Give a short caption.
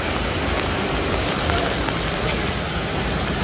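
Steady rushing hiss of aquarium-hall background noise.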